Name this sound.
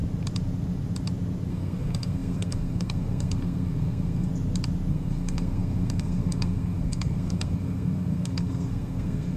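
computer mouse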